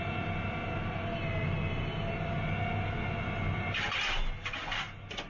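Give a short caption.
New Holland TG215 tractor engine running, heard from inside the cab while backing up to a forage wagon's hitch.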